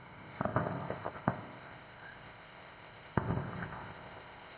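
Aerial fireworks shells bursting at a distance: a quick cluster of several cracks about half a second in, then one loud bang with a rolling echo about three seconds later.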